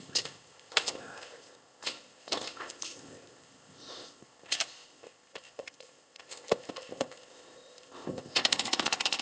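Airsoft gun firing a rapid full-auto burst of about a second near the end, a fast even rattle of shots. Before it, scattered single sharp clicks and knocks.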